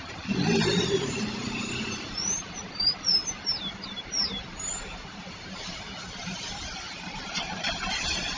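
Street traffic: a car engine accelerating past about half a second in, a few high chirps a couple of seconds later, then another vehicle passing with tyre noise near the end.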